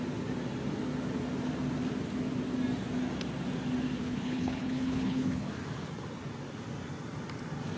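A motor runs with a steady low hum that stops about five and a half seconds in. Low background traffic rumble carries on.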